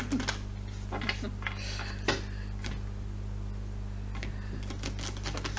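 Playing cards being handled by hand: scattered light clicks and taps, the loudest a little over two seconds in and a quick run of clicks near the end, over a steady low hum.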